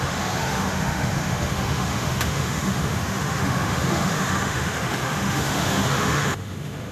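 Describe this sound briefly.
Inside a moving car in rain: a steady hiss of rain and wet road over a low engine and road hum.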